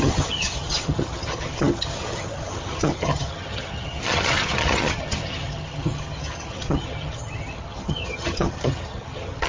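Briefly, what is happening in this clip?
A steel cleaver knocks on a wooden cutting board at irregular intervals as thick pieces of raw conch meat are sliced open. Three longer stretches of rustling noise come and go, and faint bird chirps sound now and then.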